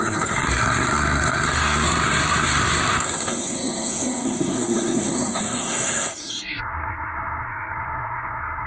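A LEGO vacuum engine running: a steady rushing noise with a low hum. The sound changes abruptly about two and a half seconds in, then turns dull and muffled at a cut about six seconds in.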